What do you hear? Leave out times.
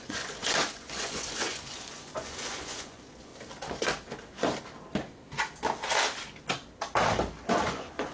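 Bowman Chrome baseball card pack wrappers being torn open and crinkled, with the cards clicking and sliding as they are handled. The crackles and rips are irregular, with a few sharper loud ones.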